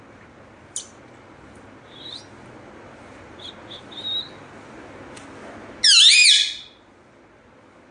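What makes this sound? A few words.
parakeet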